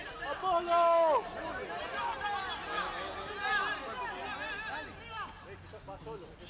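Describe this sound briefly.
Men's voices shouting and calling out across a rugby pitch during open play and a tackle, in loud bursts through the whole stretch.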